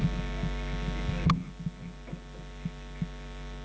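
Steady electrical mains hum, with one loud sharp click about one and a half seconds in and a few fainter knocks before and after it.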